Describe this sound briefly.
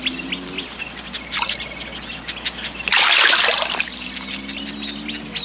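Shallow water splashing and trickling as lions wade and paw at it.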